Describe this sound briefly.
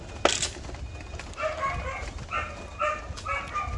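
A dog barking in several quick runs of short barks.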